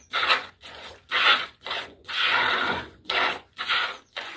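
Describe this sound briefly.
Hand milking of a cow.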